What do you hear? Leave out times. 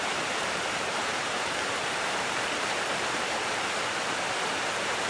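Rocky mountain stream rushing over and between boulders: a steady, even rush of water.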